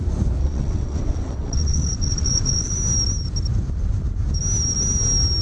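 Wind buffeting the microphone over the distant rumble of Blue Impulse Kawasaki T-4 jets flying in formation. A thin, high, steady whistle comes in about one and a half seconds in, breaks off, and returns briefly near the end.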